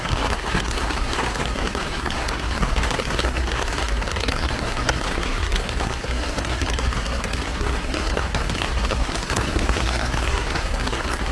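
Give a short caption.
Heavy rain falling on an umbrella held overhead: a steady, dense hiss of many drops, with a low rumble underneath.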